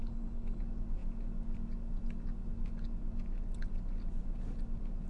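A person chewing a mouthful of dense fried churro donut with the mouth closed: soft mouth sounds with small, faint crackles, over a steady low hum.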